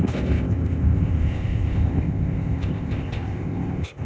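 Steady low rumble of a vehicle on the move, its engine and wind noise on the microphone.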